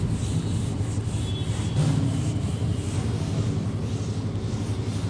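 Handheld whiteboard eraser rubbed back and forth across a whiteboard, wiping off marker writing in a steady run of strokes.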